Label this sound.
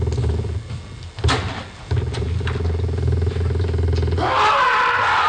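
sound effect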